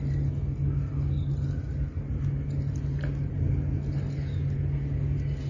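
Knitting needles clicking and scratching softly against each other and the wool as stitches are worked, over a steady low hum.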